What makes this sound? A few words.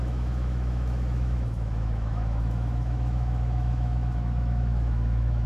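tractor engine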